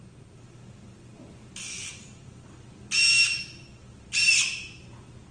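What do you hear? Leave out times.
EZGripper robotic gripper's servo motor whirring in four short bursts of high-pitched whine as its fingers open and close.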